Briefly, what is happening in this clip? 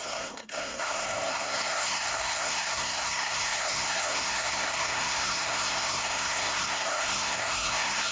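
Electric drill boring into ceramic wall tile, its motor whine wavering in pitch as it works under load.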